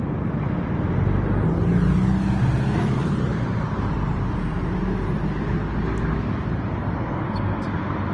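Road traffic on a busy street: a heavy vehicle runs past, loudest about one and a half seconds in, over a steady rumble. A thin high whine rises and falls twice.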